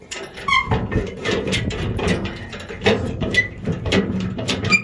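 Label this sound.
metal door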